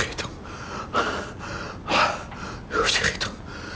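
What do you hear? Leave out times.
A man gasping and breathing hard in irregular, noisy gasps.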